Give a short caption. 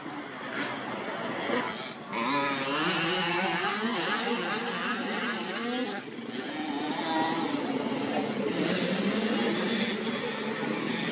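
Several small two-stroke youth motocross bikes running on a dirt track, their engines revving up and down as they accelerate and ease off, so the pitch keeps rising and falling. The sound breaks off suddenly a few times and picks up again.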